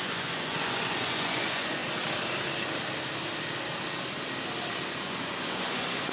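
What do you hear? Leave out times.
Steady outdoor background noise, an even hiss with no distinct voices or calls.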